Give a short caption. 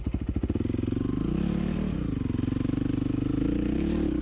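Honda CRF450R single-cylinder four-stroke dirt bike engine, its revs rising and falling over and over as it is ridden slowly over rocks. Knocks and clatter come from the bike working over the stones.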